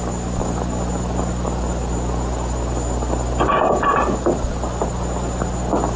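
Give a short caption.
Steady low electrical-sounding hum with background hiss, the noise floor of an old TV soundtrack.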